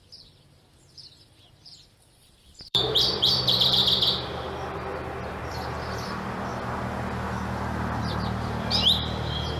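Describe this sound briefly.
Small birds chirping and singing.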